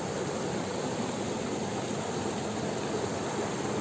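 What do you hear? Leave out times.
A river rushing over rocks: a loud, steady roar of running water.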